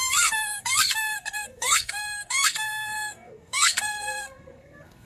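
Small rubber toy ball squeaking again and again as a German shepherd puppy chews it: about five loud, high squeaks, each swooping up and then held briefly.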